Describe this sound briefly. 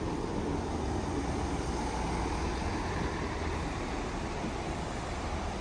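GWR Class 165 Turbo diesel multiple unit drawing into the platform.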